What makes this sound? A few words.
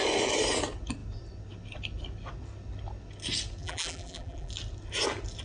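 chewing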